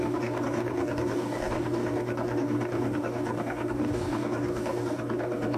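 Makita 98202 horizontal-wheel wet blade sharpener running steadily: its small motor hums and the spinning stone wheel gives a fast, even rattle.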